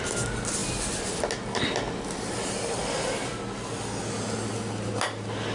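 A sheet of cardstock being slid and squared against the rail of a plastic scoring board, a soft rubbing of paper, with a few light clicks and one sharp tap about five seconds in.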